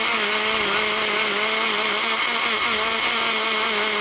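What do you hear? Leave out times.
High-speed electric rotary grinder whining steadily as it grinds down a dented corner of the tablet's metal frame.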